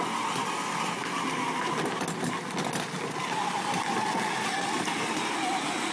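Battery-powered ride-on toy police car driving: its electric motors and gearboxes whine steadily while the hard plastic wheels crackle and click over gravel and cracked asphalt.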